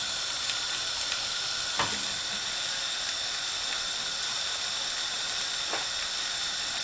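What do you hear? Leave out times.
Egg omelette frying in butter in a pan on high heat: a steady sizzle, with a few light ticks and scrapes of a utensil against the pan.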